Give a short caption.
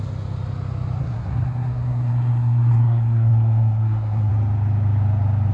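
Tracked military vehicle engine running.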